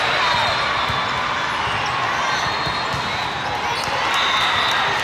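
Volleyballs being struck and bouncing in a large hall full of courts, with many short sharp hits over a steady babble of players' and spectators' voices.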